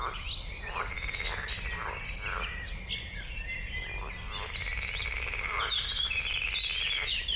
04:00 Berlin, Königsheide, Teich - pond ambience